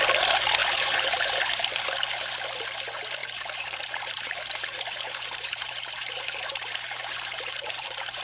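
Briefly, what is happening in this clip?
Water flowing steadily through a small drop riffle sluice, a continuous trickling rush.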